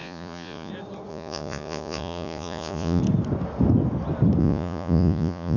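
Indistinct voices on an open-air football pitch. From about halfway there are loud, irregular low rumbling bursts on the camera microphone, like wind buffeting or handling.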